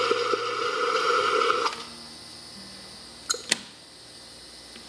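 Kegerator beer faucet held open over a stainless steel tumbler, with the keg coupler disengaged: the beer left in the line rushes out loudly for about two seconds, then cuts off. Two sharp metallic clicks follow about a second and a half later.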